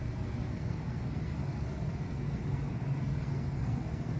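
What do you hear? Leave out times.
Steady low rumble of an idling vehicle engine, running evenly without change.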